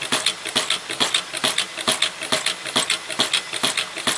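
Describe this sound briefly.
Model flame-eater (vacuum) engine with twin flywheels running steadily.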